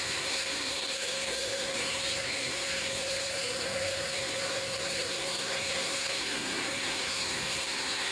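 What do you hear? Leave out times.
The Beriev Be-200's two turbofan engines run at taxi power as the aircraft taxis: a steady jet rush with whining tones.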